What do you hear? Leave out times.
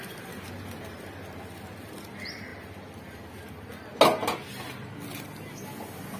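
Unboxing handling of a stainless steel gas stove and its plastic-wrapped parts over a cardboard box.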